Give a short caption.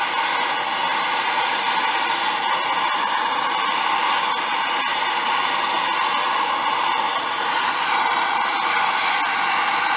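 Steady hiss of a handheld yellow-cylinder MAP-gas torch burning, its flame heating a copper refrigerant line joint at an AC condenser's service valve.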